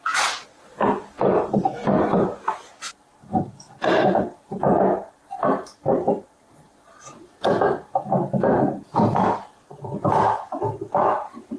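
Wooden strips being set down, shuffled and knocked against each other on a workbench: a string of irregular wooden clacks and scrapes.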